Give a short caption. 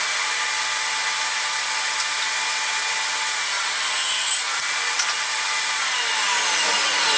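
Benchtop table saw running and cutting a wooden base piece, heard faint and thin.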